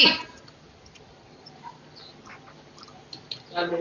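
A woman's voice breaks off about half a second in, then near silence for about three seconds. Near the end come a few faint clicks and a faint voice begins.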